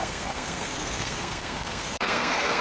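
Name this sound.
river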